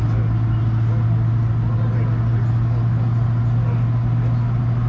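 Steady low drone and hum inside the passenger cabin of a Boeing 757-200 with its engines running on the ground before takeoff.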